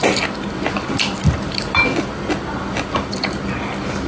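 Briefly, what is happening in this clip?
A person biting and chewing crisp raw green slices close to the microphone.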